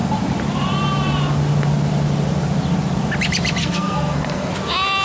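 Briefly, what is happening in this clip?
Farm ambience: a livestock bleat.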